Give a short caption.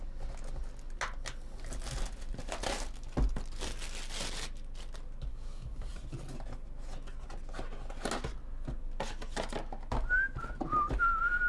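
Cardboard trading-card hobby box being handled and torn open: knocks, scrapes and tearing of cardboard and wrapper.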